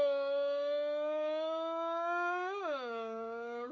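A woman letting out one long, loud wail, held at a steady pitch and then dipping lower near the end before it stops.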